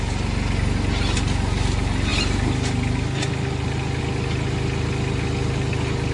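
Compact tractor's diesel engine running steadily with a rotavator mounted behind; its note shifts lower about three seconds in and then holds steady, with a few light metallic clicks around that change.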